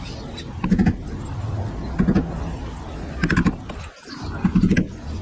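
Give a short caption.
A bench-mounted wheel runs steadily while a brass burner tube is polished against it.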